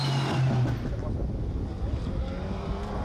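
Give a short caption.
Small front-wheel-drive rally cars, a Citroën Saxo and Peugeot 206s, driving hard on tarmac stage, engines revving up and dropping back through gear changes and braking, with tyre squeal in the corners. Several cars pass one after another.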